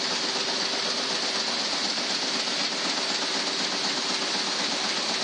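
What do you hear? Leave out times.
Tecnova single-screw plastic recycling pelletizing line running, with granules pouring down a chute. Even, unchanging machine noise with a strong high hiss and a faint steady hum.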